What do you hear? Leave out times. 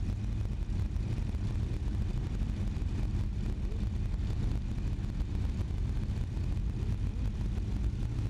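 Several large road motorcycles running at idle and low revs, pulling away slowly one after another.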